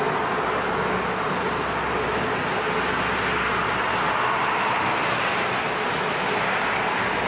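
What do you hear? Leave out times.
Steady, even rushing outdoor background noise with no distinct events, of the kind distant traffic makes.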